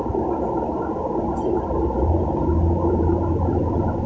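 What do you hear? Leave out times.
Water pouring into an aluminium pressure-cooker pot full of cut tomatoes: a steady, low, muffled rushing.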